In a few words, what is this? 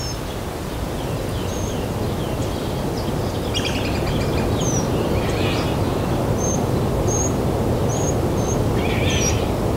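songbird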